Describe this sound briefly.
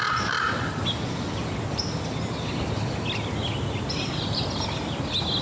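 Wild birds calling on and off: clusters of short high chirps.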